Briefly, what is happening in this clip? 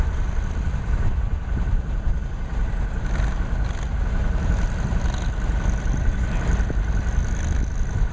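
Small engines of amphibious six-wheel ATVs running as the machines drive through snow, their sound swelling several times as they rev or pass close, over a heavy low rumble.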